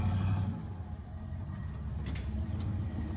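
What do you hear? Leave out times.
Ford F-350 pickup's engine running at low crawling speed as the truck climbs a rock ledge off-road, the throttle opening and easing repeatedly.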